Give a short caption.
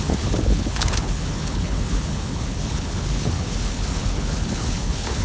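Car driving on a rain-soaked road in heavy typhoon rain, heard from inside the cabin: a steady low rumble of the car and tyres under a hiss of rain and water spray.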